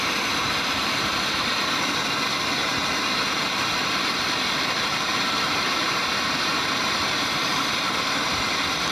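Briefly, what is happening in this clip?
Gas brazing torch burning with a steady hiss, heating a brazed copper pipe joint on an air conditioner's outdoor unit so the pipe can be pulled off with pliers.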